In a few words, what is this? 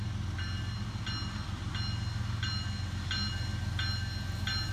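freight train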